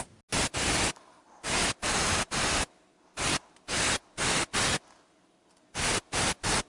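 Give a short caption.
Gravity-feed airbrush spraying transparent yellow paint in separate bursts of hiss.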